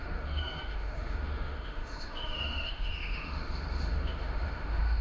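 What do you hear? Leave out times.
Go-kart tyres squealing in short wavering chirps as the kart slides through corners on a slick indoor track.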